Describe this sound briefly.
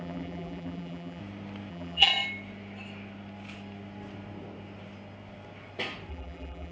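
Handheld fiber laser welder running a seam on steel plate.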